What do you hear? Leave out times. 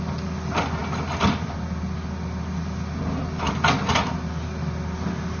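Tata Hitachi 220 hydraulic excavator's diesel engine running steadily under digging load.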